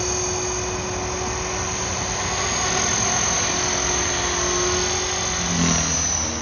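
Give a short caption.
Align T-Rex 450 XL electric model helicopter in flight: a steady high-pitched whine from its motor and rotor, with lower tones that slowly rise and fall as it manoeuvres and the sound swells and fades.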